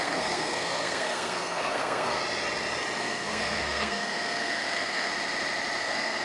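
Vevor belt and disc sander running with a wooden stick forced hard against the moving sanding belt, a steady loud sanding noise with a steady high whine in it, as the stick is pushed in to try to stall the motor.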